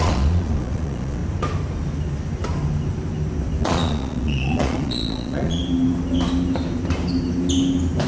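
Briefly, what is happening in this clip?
Badminton rackets striking the shuttlecock in a rally.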